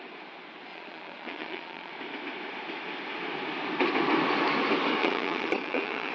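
EMD SDD7 diesel locomotive hauling a passenger train, growing steadily louder as it approaches and at its loudest as it passes close by, about four seconds in. The coaches then roll past with sharp wheel clicks near the end.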